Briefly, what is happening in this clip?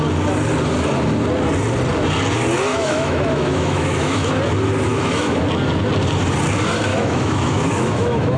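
A pack of dirt-track sport modified race cars running laps, several V8 engines layered together. Their pitch rises and falls as the cars accelerate and back off around the oval.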